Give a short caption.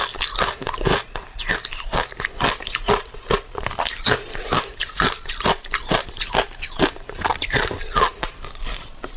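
Frozen matcha shaved ice being bitten and chewed close to the microphone: a dense, continuous crunching and crackling of ice breaking between the teeth.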